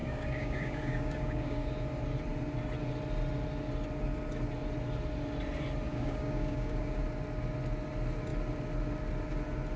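White 2-145 tractor's diesel engine running steadily under a loaded corn wagon going downhill on a gravel road, heard from inside the cab: a continuous low rumble with a steady whine above it.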